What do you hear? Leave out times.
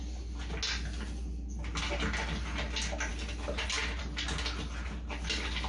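Dog eating from a plastic slow-feeder bowl.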